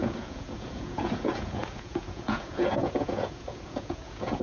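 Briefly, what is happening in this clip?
Cardboard packaging being handled and fiddled with: scattered light taps, scrapes and rustles.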